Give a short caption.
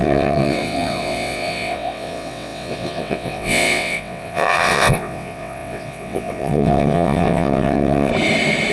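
Scuba diver breathing through a regulator: a hissing inhale.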